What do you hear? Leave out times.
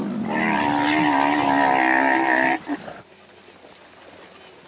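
Zebra calling.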